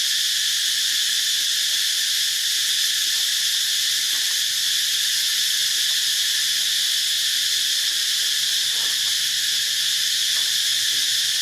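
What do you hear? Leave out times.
Dense insect chorus in tropical forest: a continuous, even, high-pitched shrill drone that never breaks, with a few faint ticks underneath.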